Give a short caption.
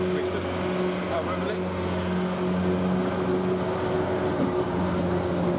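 A steady low engine hum from a vehicle idling close by, with faint voices over it.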